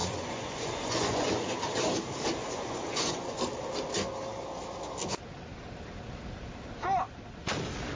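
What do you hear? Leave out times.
Engine of a six-wheeled army truck carrying a 105 mm howitzer running as the vehicle drives over rough, muddy ground, with many small rattles and knocks from the body.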